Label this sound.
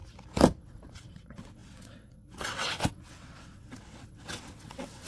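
knife cutting cardboard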